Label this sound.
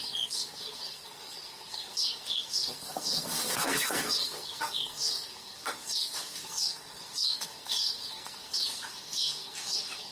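chicken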